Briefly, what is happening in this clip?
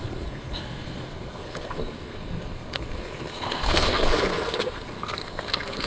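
Steady rush of river water below a spillway.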